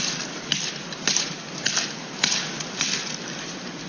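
A hand-held blade chopping the limbs off a small sapling: six sharp blows about every half-second, stopping about three seconds in.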